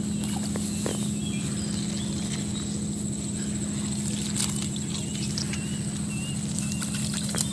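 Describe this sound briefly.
Outdoor ambience at a flooded rice paddy: a steady low hum with a thin high whine above it, short faint chirps scattered through, and a few light clicks.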